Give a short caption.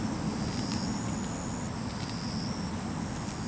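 Insects chirping outdoors.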